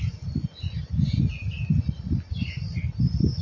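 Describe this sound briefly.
Irregular low bumps and rustles from small plastic camera-mount parts being handled.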